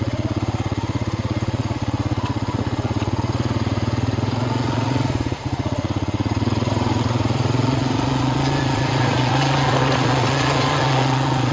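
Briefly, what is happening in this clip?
ATV engine running as the four-wheeler drives over a leaf-covered forest floor.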